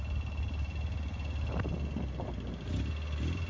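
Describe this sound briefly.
The side-valve flat-twin engine of a freshly rebuilt K-750 motorcycle running steadily as it is ridden.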